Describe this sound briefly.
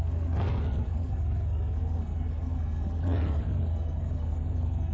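2016 Harley-Davidson Dyna Street Bob's 103 cubic inch air-cooled V-twin, stage 1 tuned, running through a Vance & Hines Competition Series 2-into-1 exhaust.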